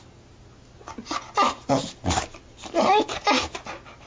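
Boxer dog 'talking': a run of about six short, pitch-bending moaning vocal sounds starting about a second in, the dog's way of 'saying I love you' on request.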